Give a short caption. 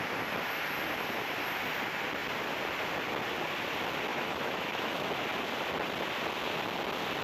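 Heavy air rush over the wing-mounted camera's microphone, with the high whine of the 100 N-class model jet turbine in flight.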